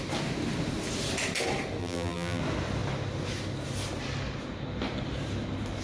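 A single sharp knock or clack about a second in, over a low steady hum.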